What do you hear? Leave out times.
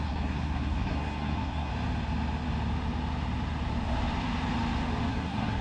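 JCB 205 tracked hydraulic excavator's diesel engine running steadily under load while the boom and arm work, the upper structure slews and the machine travels on its tracks.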